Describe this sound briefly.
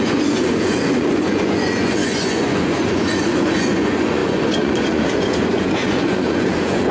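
Freight train cars rolling steadily past at close range, a continuous loud rumble of wheels on rail with some clickety-clack. Brief high-pitched wheel squeals cut in now and then.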